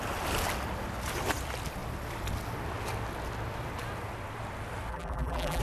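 Wind buffeting the microphone over the steady rush of a fast river current, with a few brief splashes from a person wading thigh-deep through the water in the first half.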